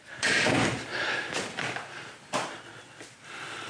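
Plastic hull of a Hobie fishing kayak scraping and knocking against the trailer and wheeled cart as it is pushed across: one loud scraping clunk about half a second in, then a couple of lighter knocks.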